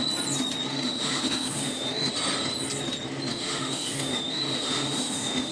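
Mini flow-wrap candy packing machine running continuously: a steady high-pitched whine that rises and dips in a regular cycle about once a second over a low hum and the ticking of its mechanism.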